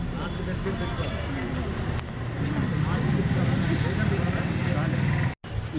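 Crowd chatter: several people talking at once, no single voice standing out, over a steady low rumble. The sound drops out for a moment near the end.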